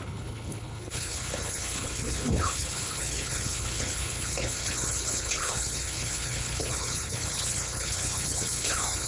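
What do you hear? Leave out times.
Food sizzling in an iron wok over a wood fire, with a metal spatula scraping and clinking against the pan a dozen or so times as it is stirred.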